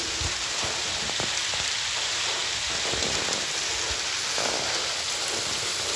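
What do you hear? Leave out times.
Steady hiss of rain beginning to fall on the scrub and ground: the first of an approaching thunderstorm.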